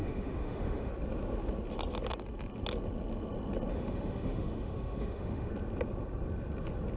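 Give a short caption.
Recumbent trike rolling along a paved bike path, heard through a camera mounted on the trike: a steady rumble of tyres and frame with frequent small clicks and rattles.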